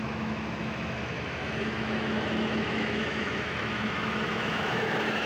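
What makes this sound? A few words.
train engine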